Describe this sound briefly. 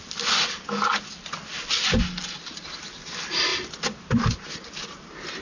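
A heavy wooden log being handled and shifted in a sandy pit: irregular knocks and scraping of wood against wood and soil.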